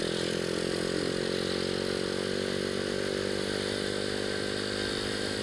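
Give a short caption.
Honda Astrea Grand motorcycle engine running at a steady cruise through its hollowed-out (re-cored) original Supra X 125 FI muffler.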